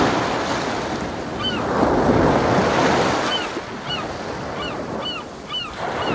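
Ocean surf washing onto a shore in slow swells, with a bird giving short chirps several times over it.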